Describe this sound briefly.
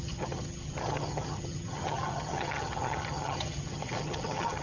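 RC rock crawler's electric motor and geared drivetrain whining, the pitch rising and falling with the throttle as it climbs over wet rocks, with scattered clicks and knocks of tyres and chassis on stone.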